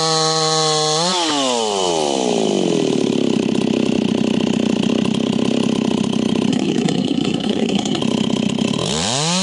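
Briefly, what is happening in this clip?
Stihl MS 260 Pro two-stroke chainsaw with an opened-up muffler, running a single-raker Stihl 33RD3 carbide chain, at high revs.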